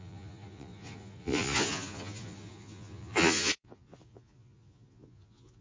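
A sudden crash, like something falling and breaking, about a second in, dying away over about a second, over a steady low hum. A second short, loud crash follows about two seconds later, then the sound cuts to faint scattered ticks.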